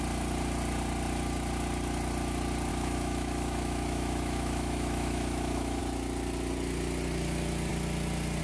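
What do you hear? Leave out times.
Kohler engine of a portable generator running steadily under electrical load.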